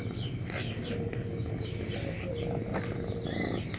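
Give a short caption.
White domestic cat purring steadily.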